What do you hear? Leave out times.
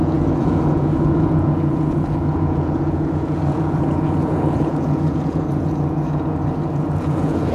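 Offshore performance powerboat running at high speed: a steady, unchanging engine drone over the rushing hiss of water from its hull and wake.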